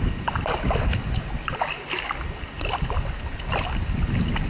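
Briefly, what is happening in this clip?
Kayak paddling.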